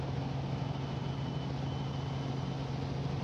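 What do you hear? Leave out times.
Helicopter cabin noise in flight: the engine and rotor make a loud, steady drone with a strong low hum.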